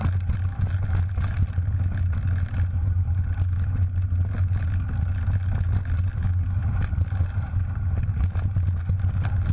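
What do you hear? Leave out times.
Mountain bike descending a rough dirt and rock trail, heard through a bike-mounted action camera: a steady low rumble of wind and vibration with frequent small knocks and rattles as the bike hits bumps.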